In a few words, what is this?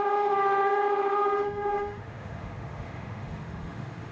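train horn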